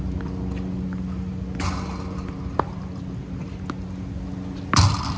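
Slinger tennis ball machine firing balls, two sharp pops about three seconds apart, each with a short noisy tail. Fainter knocks of ball hits fall between them, over a steady low hum.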